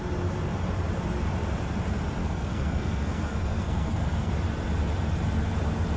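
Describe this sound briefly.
Steady, even drone of a bus's engine and tyres on the highway, heard from inside the cabin.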